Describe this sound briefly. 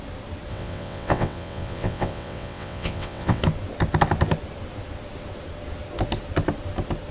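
Typing a password on a 2017 MacBook Pro's butterfly-switch keyboard: irregular runs of light key clicks.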